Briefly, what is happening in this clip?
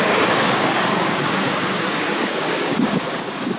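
Outdoor wind-like noise through leafy trees.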